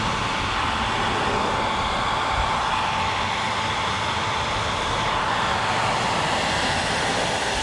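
Handheld hair dryer running on its highest heat setting, a steady rush of air with a thin steady whine, blowing hot air onto a vinyl wrap to soften it for peeling.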